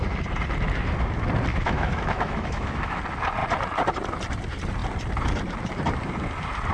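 Wind buffeting the microphone during a ride on a Voodoo Zobop-e electric mountain bike, a steady rumble with scattered clicks and rattles throughout.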